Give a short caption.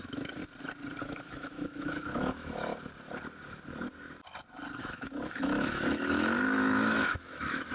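KTM off-road motorcycle engine revving up and falling back again and again, with frequent knocks and clatter from the bike over rough ground.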